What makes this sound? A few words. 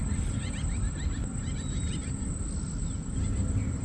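insects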